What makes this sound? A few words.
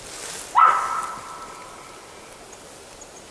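elk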